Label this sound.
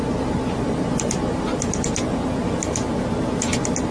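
computer clicks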